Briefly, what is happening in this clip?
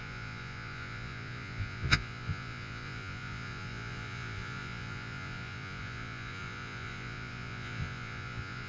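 Light aircraft's engine and propeller droning steadily inside the cabin during the climb, with a few short knocks.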